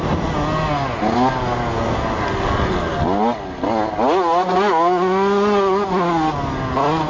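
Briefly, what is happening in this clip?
Yamaha YZ125 two-stroke motocross engine ridden hard on a dirt track, revving up and falling off again and again as the throttle is opened and shut.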